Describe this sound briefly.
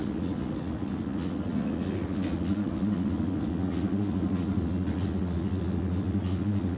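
Steady low mechanical hum, unchanging throughout, with a few faint clicks.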